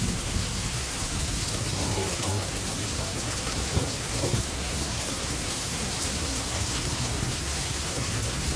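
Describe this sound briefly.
Steady rain with a continuous low rumble of thunder underneath, a rainstorm ambience.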